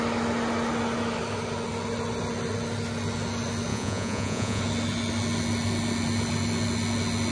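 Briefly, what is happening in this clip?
Burner and blower fan of an old Hinode flat-bed grain dryer running, just lit, with a steady hum.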